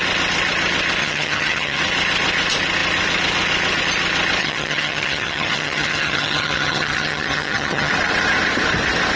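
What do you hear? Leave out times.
Band sawmill machinery running steadily with a constant mechanical drone.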